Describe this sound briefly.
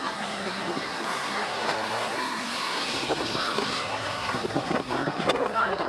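Racing car engine running hard around the circuit.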